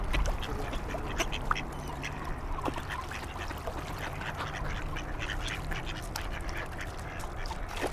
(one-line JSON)
{"title": "Lodmoor, Weymouth, Dorset, UK - feeding the birds", "date": "2013-01-13 15:14:00", "latitude": "50.63", "longitude": "-2.44", "altitude": "1", "timezone": "Europe/London"}